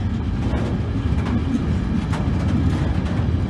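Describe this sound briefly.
Freight train wagons rolling past at speed.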